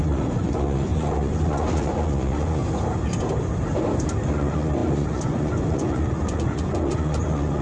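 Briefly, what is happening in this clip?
Hanshin 9300-series electric train running along the line, heard from inside the front car: a steady rumble of wheels on rail with scattered light clicks.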